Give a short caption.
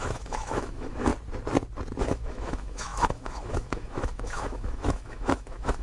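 Ice blocks being bitten and chewed at close range, a dense, unbroken run of crunches and crackles.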